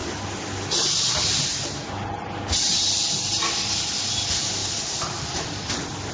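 Small automatic paper plate forming machine running with a steady hum, and two loud bursts of air hiss about a second long each, about a second in and again near the middle, as its pneumatic press cylinders vent air while cycling.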